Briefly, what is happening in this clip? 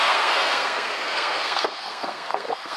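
Small ocean waves breaking and washing up a sandy beach.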